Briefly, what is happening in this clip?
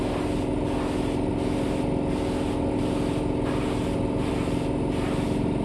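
Air compressor running steadily to feed a paint spray gun, with the hiss of the spraying under it.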